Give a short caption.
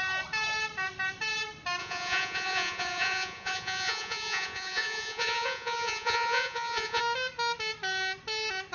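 Bus telolet horns, Basuri-type multi-tone air horns, playing fast repeating tunes of short stepping notes.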